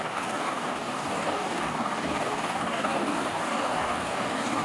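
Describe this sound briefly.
Navy MH-60R Seahawk helicopter at full rotor speed, lifting off and hovering: a steady, loud thrum of rotor blades over turbine engine noise.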